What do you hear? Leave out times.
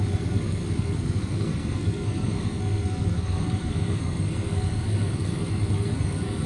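Steady cabin noise inside a Boeing 777-300ER climbing out: a constant low rumble of its GE90 engines and the airflow past the fuselage, with a few faint steady tones above it.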